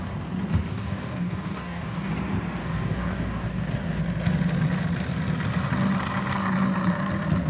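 OO gauge model Class 47 diesel locomotive running along the track toward the listener, a steady engine-like hum that grows a little louder about halfway through as it approaches.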